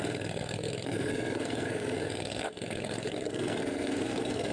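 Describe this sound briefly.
Engine of a vintage 1970 Hustler 6x6 ATV running steadily under way.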